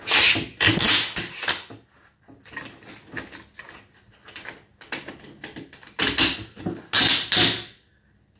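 Handling noise from an xSPINE support vest being adjusted by hand: rubbing and knocking of its padded shoulder pieces and arms. There are louder bursts about half a second in and again near the end, with a few faint clicks between.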